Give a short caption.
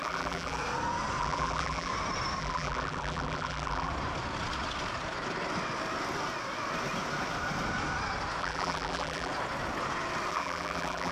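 Dirt bike engine being ridden, its revs rising and falling again and again as the throttle opens and closes.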